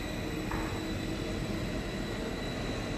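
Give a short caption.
Train wheels squealing on the rails, several steady high-pitched tones held over a continuous rolling rumble as a train moves slowly through the station tracks.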